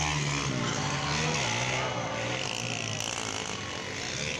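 Motorcycle engine revving hard, its pitch rising and falling as a stunt rider works the throttle, loudest right at the start.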